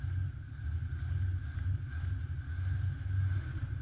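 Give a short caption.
International Harvester 345 V8 idling steadily on its freshly rebuilt Holley four-barrel carburetor.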